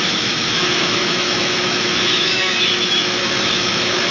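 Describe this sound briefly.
Kress router spindle on a desktop CNC mill running steadily, its endmill cutting 60 mm × 20 mm aluminium extrusion: an even machining noise with a steady whine over it.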